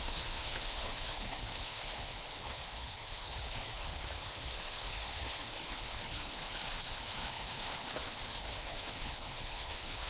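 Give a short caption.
A colony of thousands of roosting cave bats squeaking and chittering together, a steady high-pitched hiss-like din.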